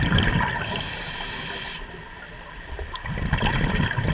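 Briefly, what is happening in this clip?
Scuba diver breathing through a regulator underwater.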